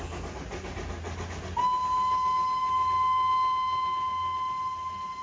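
Darjeeling Himalayan Railway steam locomotive whistle giving one long, steady blast at a single high pitch, starting about one and a half seconds in, over the low rumble of the moving train.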